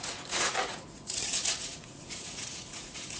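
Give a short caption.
Saltine crackers being crushed by hand over a mixing bowl.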